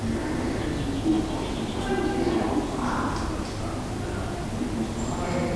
The ladies living at the Waldheim, Bad Salzuflen, having dinner. The staircase making the soundscape oddly shifting.